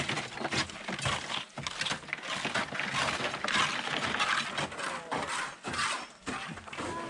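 Wet concrete with gravel being tipped from metal pans into a steel pipe mould and worked with a trowel: gritty scraping and scattered clinks of stone and metal.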